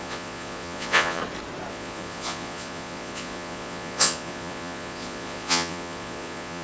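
Kitchen things being handled on a wooden counter: a handful of separate knocks and clatters with gaps between them, the loudest about four seconds in.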